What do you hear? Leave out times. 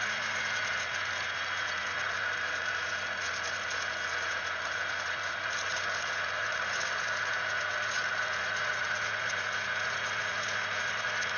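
Honda CBR125R's 125 cc single-cylinder four-stroke engine running while riding at road speed, its pitch dipping and rising a few times with the throttle, over steady wind and road noise.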